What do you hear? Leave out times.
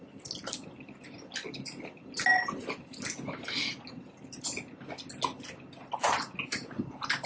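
Close-up eating sounds.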